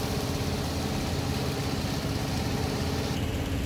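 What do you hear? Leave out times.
Small petrol engine of a portable dewatering pump running steadily at constant speed, with water gushing from its discharge hose.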